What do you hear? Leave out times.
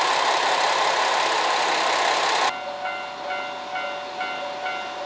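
KiHa 40 series diesel railcars running past at close range: engine and wheel noise building up, with two stretches of a high steady squeal from the running gear.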